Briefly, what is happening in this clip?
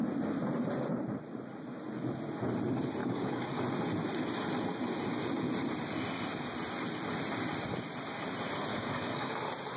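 Heavy rain pouring down in a windy thunderstorm: a steady rushing hiss of rain and wind.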